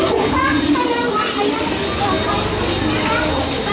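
Indistinct chatter of several voices, children's voices among them, with no single clear speaker.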